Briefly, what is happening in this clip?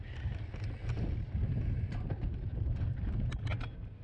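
Mountain bike riding fast over a dirt race trail: wind buffeting the handlebar-mounted camera's microphone and the bike rattling, with scattered sharp knocks as it hits bumps.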